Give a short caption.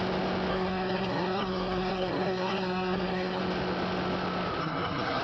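Motorcycle cruising at highway speed: a loud, steady rush of wind noise over the engine's drone.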